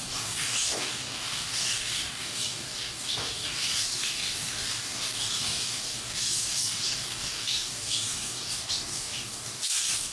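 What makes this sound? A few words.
shower water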